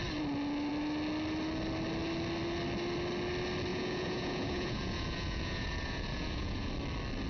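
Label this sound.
motorcycle engine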